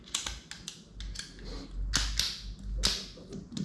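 Camera rig parts being handled and fitted together: a string of sharp clicks and clacks, the loudest about two to three seconds in, with dull low bumps beneath them.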